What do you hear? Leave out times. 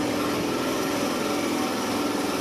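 Southeastern electric multiple unit pulling out of the platform, its wheels and motors running past with a steady rumble along the rails.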